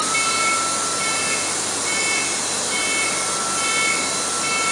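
Aesculap (B. Braun) high-speed cranial drill running free under foot-pedal control: a steady high whine over a hiss. The whine drops out for about a second around two seconds in. Short high beeps come about once a second.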